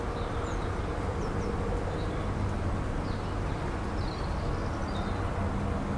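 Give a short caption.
Outdoor ambience: a steady low hum and rumble, with faint, scattered short high chirps throughout.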